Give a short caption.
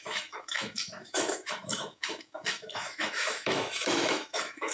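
A person chewing with closed lips and smacking her lips while eating by hand.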